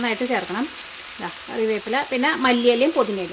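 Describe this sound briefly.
Masala frying in a wok while a wooden spatula stirs and scrapes it.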